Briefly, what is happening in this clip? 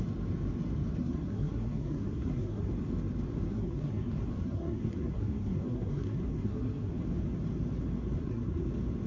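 Boeing 737-800's CFM56-7B jet engines at takeoff thrust, heard from inside the cabin as a loud, steady low rumble.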